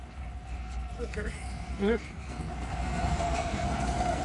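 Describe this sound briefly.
Norfolk Southern diesel locomotive approaching and passing at speed, its low engine rumble growing louder.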